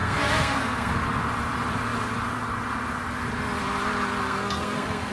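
A small aircraft flying overhead makes a steady droning hum whose pitch wavers slightly. The hum slowly fades.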